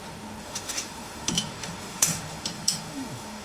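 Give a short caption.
Light metal clinks and taps from hands working fittings and pipe unions on a diesel rotary injection pump on a test bench: a few scattered clicks.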